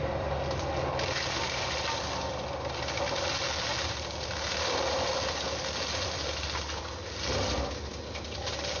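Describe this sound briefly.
Volvo compact excavator with a boom-mounted flail mower head shredding bamboo and brush: repeated cracking and crunching over the steady drone of the engine and the spinning cutter. The din swells and eases as the head bites into the growth.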